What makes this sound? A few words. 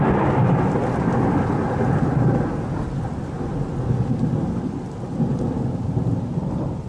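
thunder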